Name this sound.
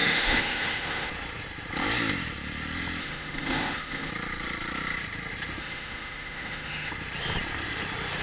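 dirt bike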